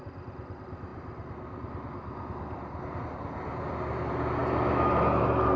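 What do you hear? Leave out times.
A heavy truck drives past on the road.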